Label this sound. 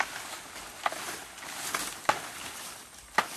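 chopping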